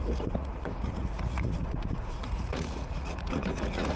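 Scattered clicks and knocks of a blue CEE shore-power plug and its cable being handled at the socket box, over a low steady rumble.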